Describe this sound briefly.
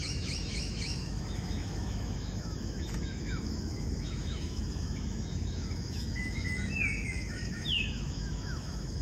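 Twilight insect chorus: crickets and other insects keep up a steady high-pitched drone.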